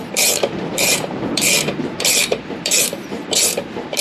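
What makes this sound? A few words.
ratchet wrench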